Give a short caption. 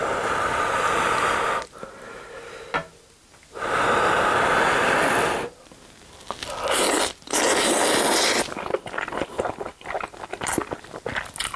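Close-miked eating of carbonara Buldak spicy instant noodles.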